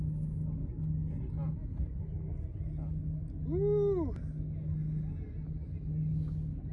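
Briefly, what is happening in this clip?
A boat engine idling, a steady low hum over rumble, while the boat sits on the water during the fight with a fish.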